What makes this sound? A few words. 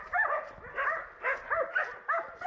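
dog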